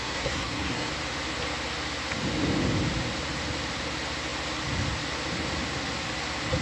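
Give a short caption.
Steady low hiss and hum of room noise.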